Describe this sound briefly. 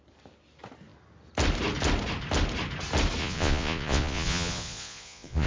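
Film-soundtrack pistol fire: a few sharp clicks and knocks.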